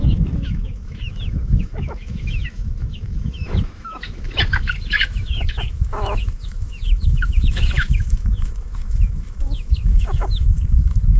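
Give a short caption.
A flock of chickens clucking.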